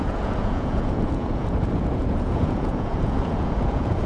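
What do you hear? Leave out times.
Yamaha motorcycle ridden at road speed: a steady, loud rush of wind on the microphone, with the engine running underneath.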